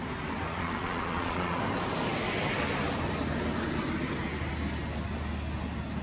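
A motor vehicle passing: its noise swells from about half a second in, is loudest around the middle, then fades near the end, over a steady low hum.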